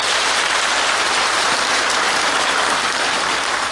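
A large audience applauding, a steady clatter of many hands clapping that eases off slightly near the end.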